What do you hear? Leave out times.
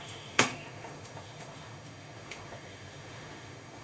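Table knife cutting a soft steamed gram-flour and coriander cake on a ceramic plate, the blade clicking against the plate.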